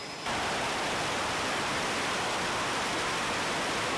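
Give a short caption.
Carrier aircraft jet engines: a steady high turbine whine whose pitch shifts at each cut.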